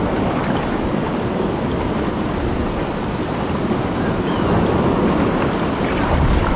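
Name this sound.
wind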